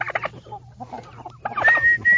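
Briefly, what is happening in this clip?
Roosters crowing with hens clucking.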